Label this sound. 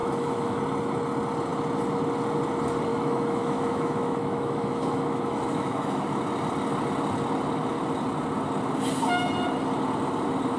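fire engine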